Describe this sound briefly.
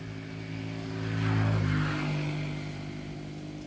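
A motor vehicle passing on the road.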